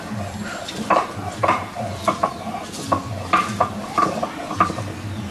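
A stone roller crushing garlic cloves on a flat grinding stone (shil-nora): a run of sharp cracks and knocks, about one or two a second, as the cloves split and stone strikes stone.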